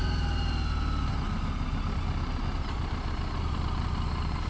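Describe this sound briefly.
Harley-Davidson motorcycle's V-twin engine under way.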